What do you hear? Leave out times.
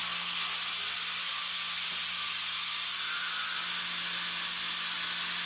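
Line boring machine running: a steady motor hum under a broad, even hiss.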